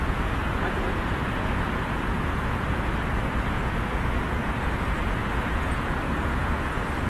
Caputsteenpark, Mechelen, België - Caputsteenpark
[Zoom H4n Pro] Small park next to the Mechelen jail. Fragments of a conversation between a woman in the park and her husband behind the jail walls.